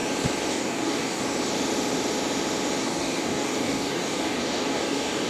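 Hot air rework station blowing a steady hiss of air at 60% airflow, reflowing the solder under a replacement HDMI port.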